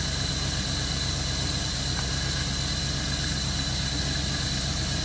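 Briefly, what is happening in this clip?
A 1992 Camaro Z28's small-block V8 cold-starting on a freshly replaced distributor cap, rotor, ignition coil and ignition module.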